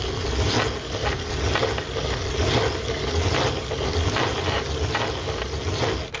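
Hand-cranked cast iron grain grinder grinding roasted cocoa beans with sugar and dried coconut into a liquid chocolate paste. The burrs make a steady grinding rumble with a scraping stroke about twice a second as the crank turns, and it stops briefly near the end.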